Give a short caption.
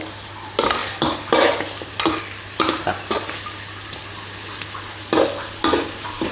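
Pork ribs with lemongrass being stir-fried: a utensil scraping and knocking against the pan in irregular strokes over a light sizzle.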